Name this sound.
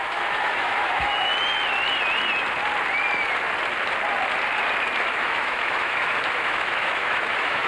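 audience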